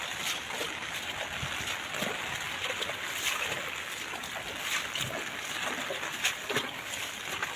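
Heavy monsoon rain pouring down and splashing onto standing and flowing floodwater: a dense, steady hiss dotted with many small splashes.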